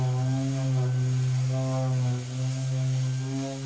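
Electric random orbital sander running against the faired side of a boat's cabin, a loud steady motor hum whose pitch wavers slightly as it is worked over the surface.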